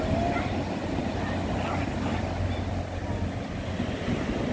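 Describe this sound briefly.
Steady wash of small waves breaking on the shore.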